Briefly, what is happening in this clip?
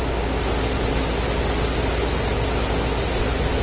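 A steady fan-like hum in the workshop, with a few faint small clicks and taps from handling a circuit board and soldering iron.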